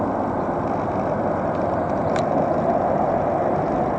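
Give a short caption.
Airbus A330-300 jet engines running at taxi power as the airliner rolls along the taxiway.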